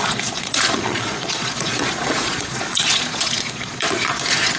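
Wooden spatula stirring crabs, shrimp and corn in a pan, with irregular knocks and clicks of shells and spatula against the pan. The sharpest knocks come about a second in and near three seconds.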